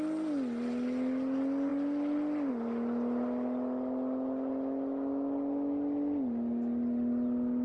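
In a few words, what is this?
car engine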